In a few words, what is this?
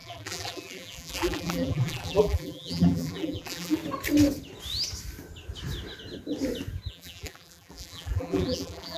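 pigeon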